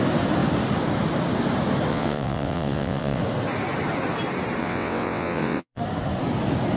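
Fast-flowing floodwater rushing as a loud, steady noise, broken by a brief moment of silence about five and a half seconds in.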